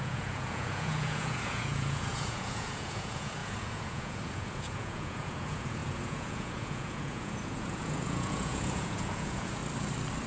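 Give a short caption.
Light city street traffic.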